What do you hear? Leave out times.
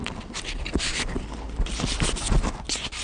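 Sandpaper rubbed back and forth along a bare wooden hatchet handle, a run of hissing strokes with short breaks between them. The handle's lacquer has been stripped and the wood is being smoothed.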